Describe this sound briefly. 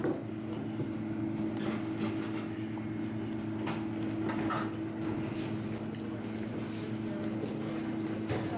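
Metal trays and pans clattering in a busy commercial bakery kitchen over a steady low machine hum. Water hisses from a hose spray nozzle onto the wooden bagel boards.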